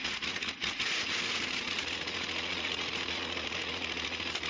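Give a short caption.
Junkers L5 23-litre inline-six aircraft engine firing up.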